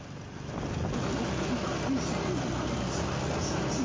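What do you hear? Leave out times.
A vehicle engine running at low revs under busy street-traffic noise.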